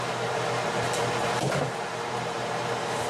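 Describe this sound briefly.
Steady hum and hiss of a running kitchen appliance.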